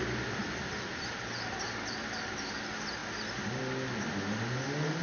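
Steady background hum with a motor engine that rises steadily in pitch from about three and a half seconds in, as when a vehicle accelerates, over faint high chirps.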